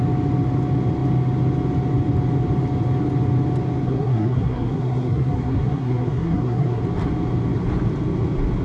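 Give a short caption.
Steady cabin noise inside a Boeing 777-300ER taxiing with its GE90 engines at idle: a low hum under several steady whining tones.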